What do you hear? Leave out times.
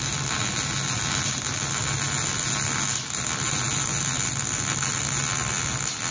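Miller MIG (gas metal arc) welder's arc running steadily as a fillet bead is laid along a steel T-joint.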